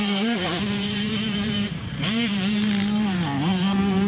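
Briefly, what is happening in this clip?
Yamaha YZ125's single-cylinder two-stroke engine revving hard through corners, its pitch held high with a few brief dips and climbs as the throttle is rolled off and back on.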